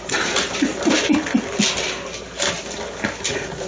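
Kitten batting the balls around a three-tier plastic ball-track toy: a quick run of about five knocks a little after a second in, then scattered fainter clicks as the balls roll in the tracks.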